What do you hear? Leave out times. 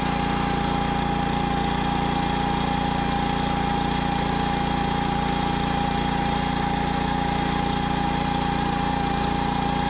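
Engine of a PermaGreen ride-on spreader-sprayer running steadily as it drives across the lawn, with a steady high whine over the engine note.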